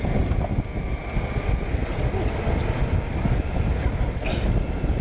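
Motorcycle riding along a road, wind rushing over the microphone with the engine running steadily beneath it.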